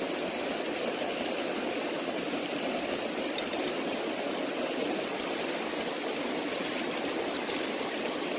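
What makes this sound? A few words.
stream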